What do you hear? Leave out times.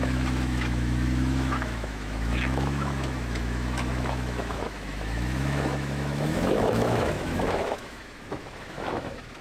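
Jeep JK Wrangler Unlimited crawling over a rocky trail.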